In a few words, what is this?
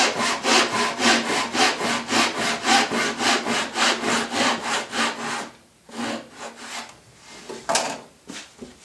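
handsaw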